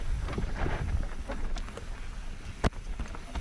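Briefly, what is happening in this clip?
Mountain bike riding down a rough dirt trail: wind buffeting the helmet-mounted microphone over the rumble of tyres on dirt and the bike being jolted.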